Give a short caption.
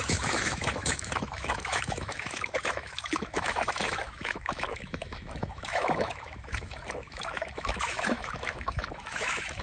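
Shallow lake water splashing and sloshing irregularly as a dog wades through it and dips its muzzle in.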